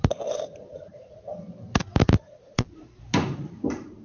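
Several sharp clicks and knocks over a video call: one early, a quick cluster of three about two seconds in, and another shortly after, then a brief scraping, rustling burst near the end.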